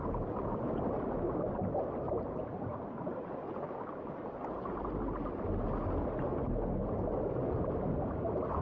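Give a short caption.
Underwater ambience on a shallow coral reef.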